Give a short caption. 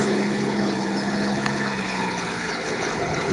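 Lada Niva's engine running steadily at low revs as it crawls through mud.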